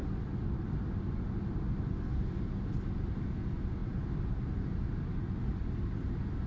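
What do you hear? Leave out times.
Steady road and engine noise heard inside a car cruising at motorway speed, a low rumble of tyres and engine.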